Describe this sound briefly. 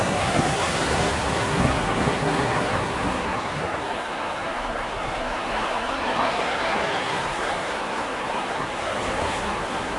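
Steady wash of sea and wind noise, rising and easing slowly.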